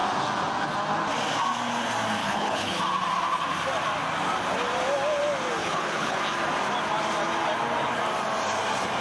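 Classic Alfa Romeo racing coupés with twin-cam four-cylinder engines running hard at racing speed. A tyre squeal rises and falls about three and a half to five and a half seconds in as a car corners.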